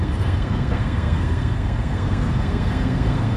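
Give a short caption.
Steady low rumble of engine and road noise while riding through busy city traffic of motorbikes and tuk-tuks.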